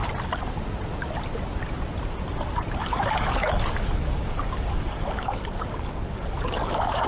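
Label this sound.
waves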